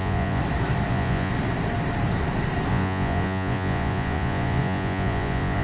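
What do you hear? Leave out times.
Odakyu Odawara Line commuter train running, heard from inside a car.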